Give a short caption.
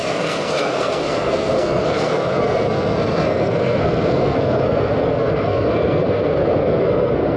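Ilyushin Il-76 four-engine jet freighter at takeoff power, rolling down the runway, lifting off and climbing away.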